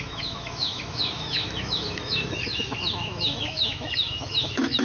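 Chicks peeping rapidly and continuously, several quick high chirps a second sliding downward in pitch. Two sharp knocks near the end stand out as the loudest sounds.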